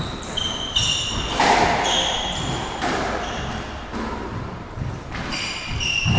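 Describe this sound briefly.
Squash rally.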